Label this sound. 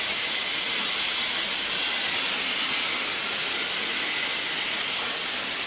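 steam locomotive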